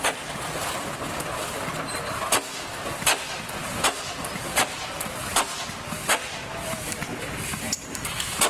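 Steam traction engine working, its exhaust giving sharp chuffs about every three quarters of a second, with two pauses, over a steady hiss.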